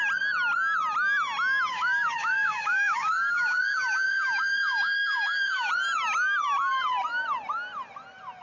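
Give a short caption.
Fire truck sirens.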